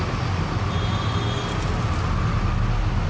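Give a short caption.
Steady low background rumble.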